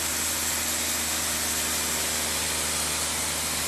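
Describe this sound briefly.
Large sawmill log bandsaw running steadily, an even low mechanical hum that holds without change.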